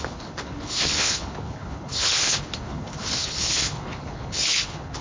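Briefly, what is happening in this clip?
A long-handled broom sweeping a concrete patio.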